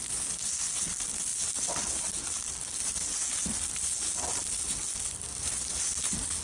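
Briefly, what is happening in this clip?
Crinkly rustling of stiff, flat tape yarn being worked with an aluminium crochet hook in single crochet, the yarn pulled through and drawn tight stitch after stitch.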